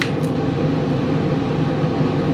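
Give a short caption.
Knife slicing garlic cloves on a plastic cutting board.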